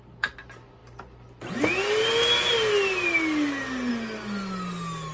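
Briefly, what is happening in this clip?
Eureka Multi-Cyclonic Pet upright vacuum switched on for a brief test run. A few clicks.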